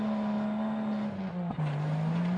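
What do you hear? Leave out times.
Off-road truck engine revving hard under load as a stuck pickup is towed out of deep mud.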